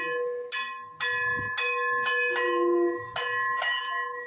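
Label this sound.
bell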